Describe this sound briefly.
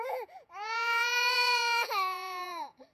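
Young child crying loudly in a run of high-pitched cries broken by short breaths.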